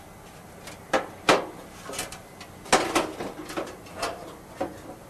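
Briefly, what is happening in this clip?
Irregular metal clicks and clunks as a Coleman propane camp stove is handled: the steel burner tray is set into its sheet-metal case and the lid is closed over it.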